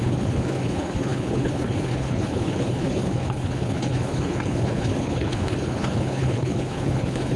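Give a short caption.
Items being handled and set down in the back of a tuktuk.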